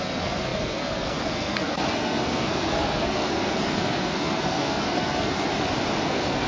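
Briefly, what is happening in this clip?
Waterfall.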